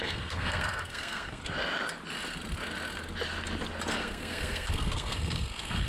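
Mountain bike rolling down a dirt trail: tyre rumble over rough ground with scattered clicks and rattles from the bike. The rumble grows louder over the last couple of seconds.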